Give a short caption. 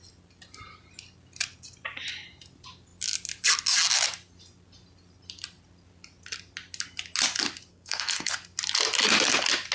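The plastic outer wrapping of a LOL Surprise ball being peeled and torn off by hand, crinkling with scattered small clicks.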